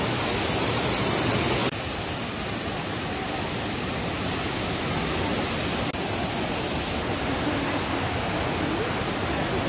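Sekumpul waterfall, a steady rush of falling water, dropping slightly in level about two seconds in.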